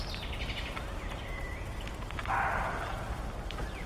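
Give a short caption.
Roe deer barking.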